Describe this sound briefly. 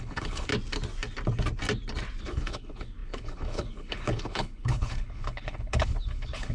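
Hands handling hard plastic overhead-console trim and a thin cable: irregular clicks, taps and rustles as the wire is fed through a drilled hole and pulled down, over a steady low hum.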